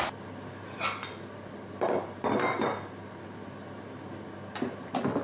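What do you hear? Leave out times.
Kitchen utensils and dishes clinking and knocking in a series of short, separate clatters.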